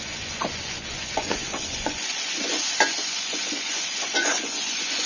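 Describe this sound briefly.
Vegetables sizzling in oil in a stainless steel kadai, with a metal utensil scraping and clinking against the pan as they are stirred.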